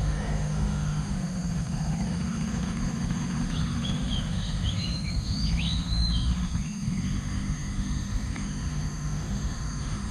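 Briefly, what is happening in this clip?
Small birds chirping in short falling calls, over a steady high insect drone and a constant low rumble.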